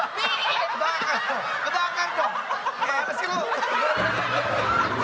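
Many people laughing together, a dense burst of overlapping laughter.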